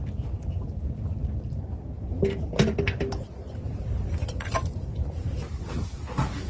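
A metal slotted spoon clinking and scraping against a cauldron and a metal bowl as pieces of stewed beef hoof are lifted out of the broth, with liquid dripping and sloshing. A cluster of short ringing clinks comes about two and a half seconds in, and more clicks follow a couple of seconds later.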